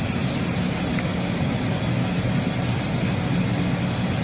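Steady low hum and rumble of background noise, with no distinct clicks or handling sounds.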